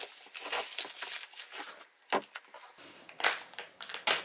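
Protective wrapping crinkling and rustling as it is unfolded and pulled back by hand, in irregular crackles with a short lull about two seconds in and louder crinkles near the end.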